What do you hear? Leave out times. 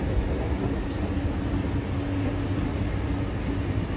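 Escalator running, a steady mechanical hum over a low rumble as it carries riders down.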